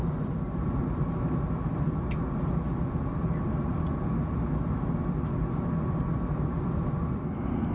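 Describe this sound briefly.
Steady cabin noise of an Airbus A380 in cruise, heard from inside the cabin: an even, low-heavy rush of airflow and engines.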